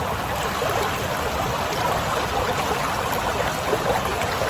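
Shallow creek running over rocks: a steady, faint rush of flowing water.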